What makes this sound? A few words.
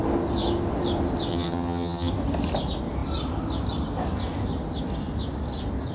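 bird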